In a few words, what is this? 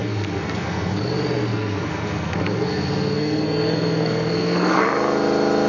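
car engine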